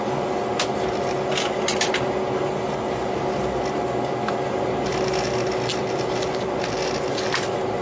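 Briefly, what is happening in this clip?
DQ class diesel locomotive running under way, a steady drone with a held whining tone and scattered sharp clicks.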